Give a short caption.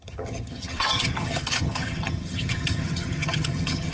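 Hands working a propane tank's valve and regulator hose fitting: many small clicks and scrapes.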